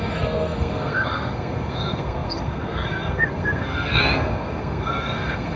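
Australian magpies calling in the distance, a scatter of short warbling notes through the whole stretch, over a faint low rumble of wind on the microphone.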